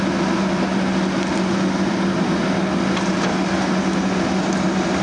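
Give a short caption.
Volvo EC 480E HR demolition excavator's diesel engine running with a steady hum under hydraulic load, while its Demarec MQP-60 multi-processor crushes concrete rubble with occasional cracking.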